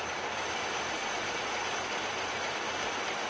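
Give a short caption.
Manual metal lathe running steadily, its chuck spinning while the cutting tool turns down the diameter of a metal shank.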